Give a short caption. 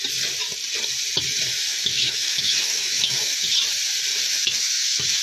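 Beef strips sizzling hard in hot butter in a cast-iron kazan.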